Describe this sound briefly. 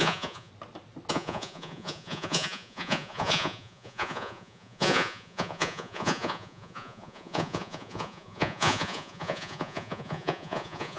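Irregular clicks, taps and knocks of hand tools and plastic interior trim: a small Torx screw is taken out and a plastic door trim panel of a 1996 Buick LeSabre is worked loose by hand.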